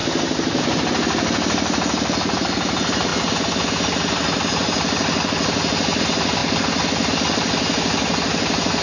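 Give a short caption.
Band sawmill running steadily with an even, rapid pulsing hum from its drive, while the band-saw blade cuts through a mahogany log.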